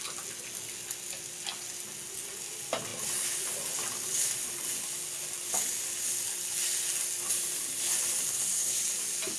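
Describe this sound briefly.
Diced calabresa sausage and garlic sizzling as they fry in oil in an aluminium pot, stirred with a wooden spoon that knocks against the pot now and then.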